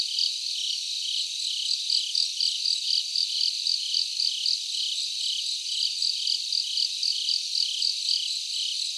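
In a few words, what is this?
insects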